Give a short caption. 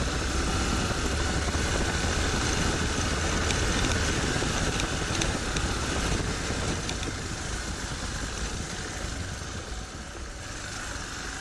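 Motorcycle engine running at low speed as the bike is ridden up a rough dirt and rock track, with a steady low rumble.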